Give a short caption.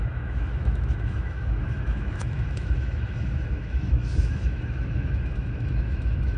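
Train running steadily along the track: a continuous low rumble with a faint steady whine higher up.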